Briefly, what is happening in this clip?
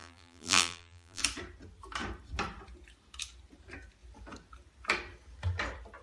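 A long bamboo stick held crosswise in a French Bulldog puppy's mouth knocking and clattering against a wooden door frame again and again as the dog tries to carry it through the doorway.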